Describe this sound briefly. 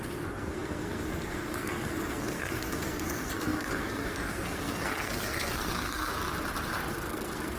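Street ambience: a steady low hum of distant traffic.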